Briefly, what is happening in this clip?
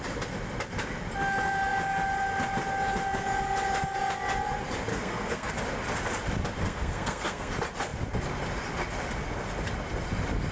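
LHB passenger coaches rolling at speed, heard from on board: a steady rumble with the clickety-clack of wheels over rail joints.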